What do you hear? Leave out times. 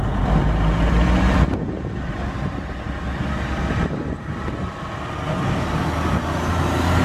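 Diesel semi tractors hauling belly-dump gravel trailers pull past, their engines running under load and swelling and fading several times as trucks move through.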